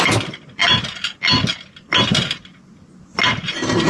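Heavy steel excavator bucket link clanking against a new steel pin, about six metallic knocks with a pause past the middle, as the pin is tried in the link's bore. The pin will not go in: its stock measures 1.435 in. instead of 1.375 in.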